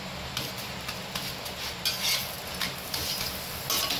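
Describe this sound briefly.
Kitchen utensil sounds: a metal spoon clinking and scraping against cookware in scattered strokes over a steady low hum.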